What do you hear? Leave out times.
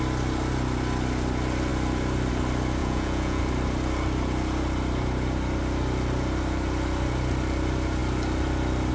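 An engine idling steadily with no change in speed, with a few light knocks over it.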